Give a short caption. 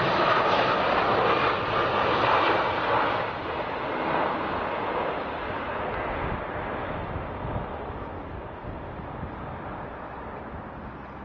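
Boeing 747-400 airliner on final approach, its four General Electric CF6 turbofan engines running.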